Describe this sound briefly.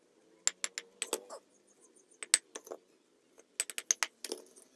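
A metal bricklaying tool tapping and knocking on bricks as they are set in place.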